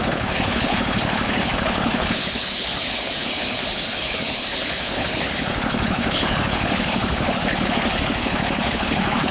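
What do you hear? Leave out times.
Table circular saw ripping waru planks, its blade belt-driven by a stationary engine that chugs steadily throughout.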